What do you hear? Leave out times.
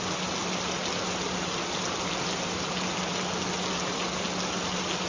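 Steady rain with a constant low tone held underneath it, an audio 'frequency' track mixed with the rain and meant for headphone listening. Nothing changes from start to end.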